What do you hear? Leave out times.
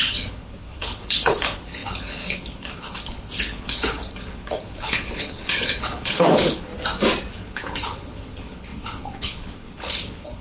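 Close-up eating sounds of two people eating chicken and rice by hand: irregular wet chewing, lip-smacking and clicks, with soft sounds of fingers on steel plates.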